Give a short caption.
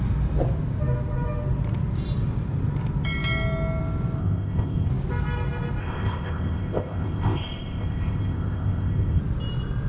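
Steady rumble of road traffic.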